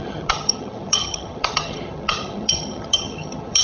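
Metal spoon tapping and scraping against a ceramic bowl while chopped onion is knocked out of it: about eight sharp clinks, each with a short ring.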